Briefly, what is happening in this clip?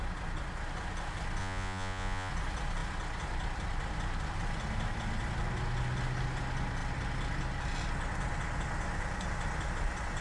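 Freightliner Classic semi truck's diesel engine idling, heard from inside the cab as a steady low rumble.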